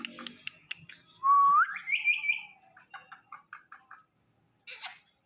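Rose-ringed parakeet gives a loud rising whistle about one and a half seconds in, followed straight away by a quick run of short high chirps and softer chattering notes. A few small clicks come before it, and a short call comes near the end.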